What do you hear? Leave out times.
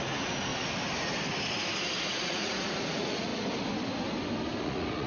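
Formation of jet trainers, the Patrulla Águila's CASA C-101s, flying low overhead: a steady, loud jet rush.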